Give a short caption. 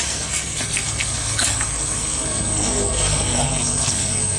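A few sharp splashes and knocks as hands and a plastic bucket move in shallow water.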